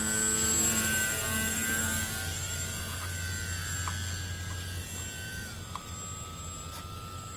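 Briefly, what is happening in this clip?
The electric motor and propeller of a HobbyKing Yak 54 EPP foam profile RC plane in flight: a whine that rises and falls in pitch with the throttle.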